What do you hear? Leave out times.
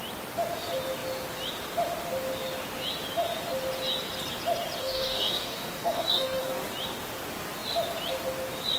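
Forest ambience of birds chirping.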